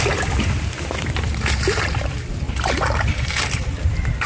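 Irregular small water splashes and sloshing as the tip of a bamboo fishing pole is worked about in a shallow pond, over a low steady rumble.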